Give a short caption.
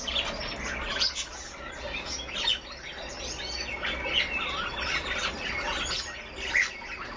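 Caged red-billed leiothrixes (Pekin robins) chirping and calling: many short, quick-pitched chirps and sharp ticks in busy runs with brief lulls.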